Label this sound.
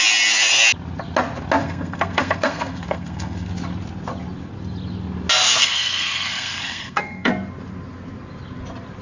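power tool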